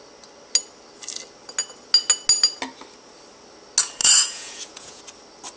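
Metal teaspoon clinking against the rim of a whipped-cream dispenser canister and a glass dish: a run of light, ringing clinks, with two louder ones about three and a half seconds in.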